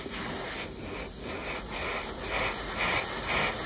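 Airbrush hissing as it sprays thinned acrylic paint, switching on and off in short bursts in the second half.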